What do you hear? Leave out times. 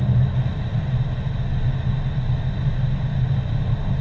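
Steady low drone of a car's engine and tyres heard from inside the cabin while driving along a highway.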